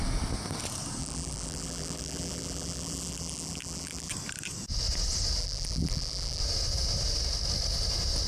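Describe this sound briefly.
Outdoor ambience with wind rumbling on the microphone.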